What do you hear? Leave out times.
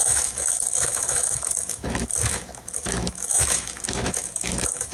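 Crinkly iridescent cellophane gift wrap crackling as it is handled and pulled open, with many small crackles one after another.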